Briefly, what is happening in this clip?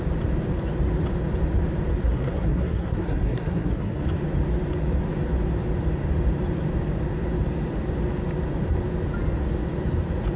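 Airbus A320 cabin noise while taxiing: a steady low rumble from the rolling aircraft with the engines' even hum running under it.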